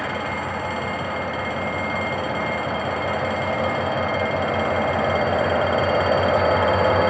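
Level-crossing warning bell ringing continuously as a GM GT22CW-2 diesel-electric locomotive hauls a passenger train over the crossing, its engine rumble growing louder as it draws near.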